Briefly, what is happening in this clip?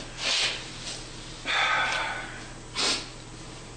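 A man sniffing and breathing a few times.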